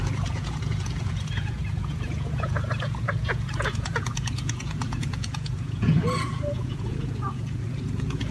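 Waterfowl calling: scattered short calls and clicks, then one louder call about five and a half seconds in, over a steady low background rumble.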